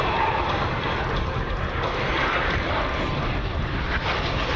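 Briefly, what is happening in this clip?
Canadair CT-114 Tutor jets' turbojet engines, loud and continuous.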